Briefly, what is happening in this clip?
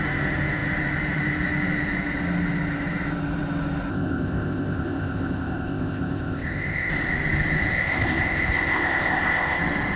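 Rhein-Neckar-Verkehr M8C-NF tram running, its retrofitted inverter traction drive giving a steady high whine.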